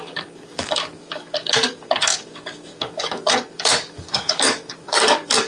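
Irregular clicks and light knocks, about a dozen, loudest around the middle, as an Asus Hyper M.2 expansion card is worked into a PCIe slot in a PC case.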